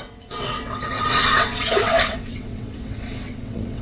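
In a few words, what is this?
liquid pouring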